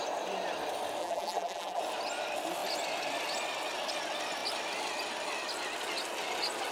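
Radio-controlled scale MAN 6x6 tipper truck driving slowly under load, with a light, regular ticking about twice a second from about two and a half seconds in, over a steady background of voices in a large hall.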